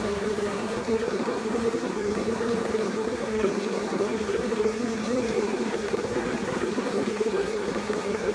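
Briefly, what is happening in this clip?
Honeybees humming around an opened hive: a faint, steady low drone that holds one pitch throughout.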